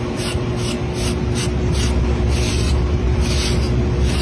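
A grooming brush raking through a husky's thick coat in quick, repeated strokes, about two to three a second, working out loose shedding undercoat.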